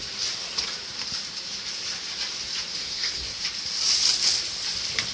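Goats moving about in hay and straw: rustling with scattered light knocks of hooves on wooden boards.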